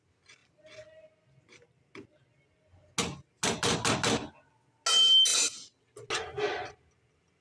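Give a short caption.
Steel ladle scraping and knocking against a coated wok while stirring soup, in irregular strokes.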